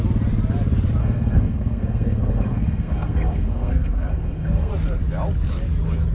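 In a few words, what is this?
engine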